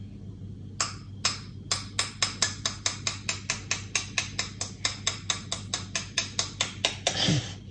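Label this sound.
utensils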